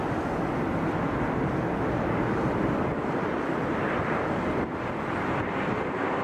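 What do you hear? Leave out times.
Jet airliner on final approach to land passing close overhead.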